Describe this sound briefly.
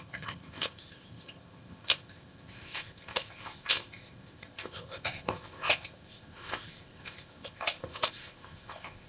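Plastic spoon scooping cooked rice out of a plastic colander onto a plate.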